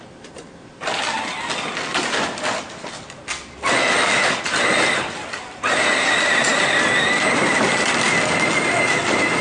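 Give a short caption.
Battery-powered John Deere Gator ride-on toy driving over asphalt: plastic wheels rolling and grinding on the pavement, with a steady electric-motor whine.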